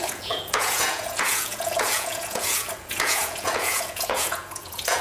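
Tap water splashing over a wooden cutting board and knife as they are rinsed and scrubbed in a kitchen sink, coming in irregular surges as the board is moved under the stream.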